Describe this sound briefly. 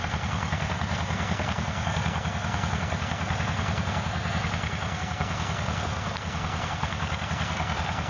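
Tractor engine running steadily at low speed as the tractor hauls a load of cut birch poles through tall grass.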